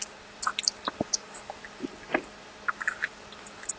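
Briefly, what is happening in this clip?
Close-miked eating of ice cream: wet mouth clicks, smacks and chewing sounds coming as an irregular patter of short sharp ticks.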